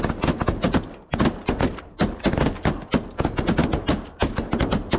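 A volley of shotgun fire at a flock of snow geese: several shotguns firing many blasts in quick, overlapping succession.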